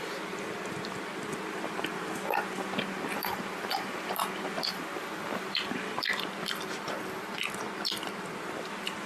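Close-miked chewing of a steamed vegetable momo: a dozen or so short, sharp mouth clicks and smacks at irregular intervals, starting about two and a half seconds in.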